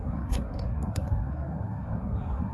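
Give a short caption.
Wind from an oncoming dust storm rumbling on the microphone in an uneven roar.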